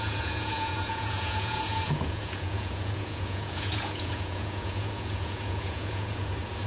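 Pressure cooker on the gas hob letting off steam: a hiss with a steady whistling tone for about two seconds, over a steady low hum.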